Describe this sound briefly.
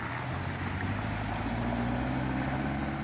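A small hatchback's engine running at low speed as the car drives through a deep flooded pothole, its tyres pushing through and splashing the muddy water.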